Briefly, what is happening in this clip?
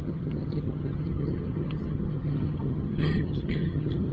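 Inside a bus cabin: the bus's diesel engine running as it drives, a steady low rumble.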